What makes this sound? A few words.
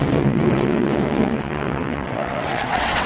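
jet aircraft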